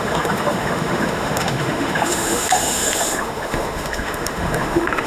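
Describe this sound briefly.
Scuba diver breathing through a regulator underwater.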